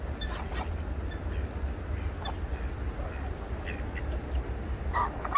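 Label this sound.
goose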